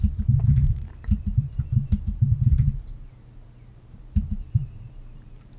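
Computer keyboard typing: a quick run of keystrokes for about three seconds, then a few single key presses.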